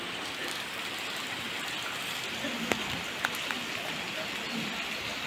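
Steady rain falling on a wet paved lane: an even hiss with a couple of louder drop ticks a little past halfway.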